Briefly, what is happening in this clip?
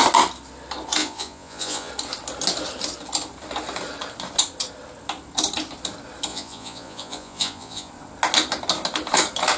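Irregular clicks and metallic taps of a hand Torx driver working out the Torx 30 bolts that hold the rear fender over a BMW R1200GS's final drive, with a few sharper knocks scattered through.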